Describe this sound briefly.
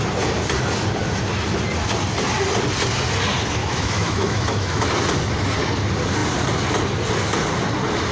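Freight train of flatcars loaded with steel plates rolling past, the steel wheels running on the rails in a steady, loud rumble.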